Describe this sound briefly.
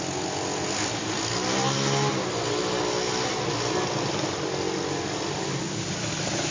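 Small motorbike and scooter engines running and revving, with water splashing as they are pushed and ridden through floodwater.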